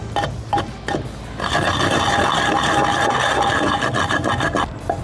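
Wooden pestle grinding soaked poppy seeds with freshly added sugar in an unglazed clay mortar. A few sharp taps open it, then about three seconds of steady rasping as the pestle is rubbed round the bowl, and a few more taps near the end.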